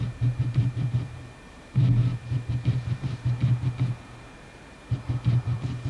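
Low throbbing drone that comes in swells about every three seconds, each starting suddenly and fading over about two seconds, with a faint steady high tone beneath.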